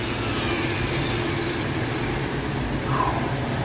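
Electric rotary car polisher running with a steady motor hum.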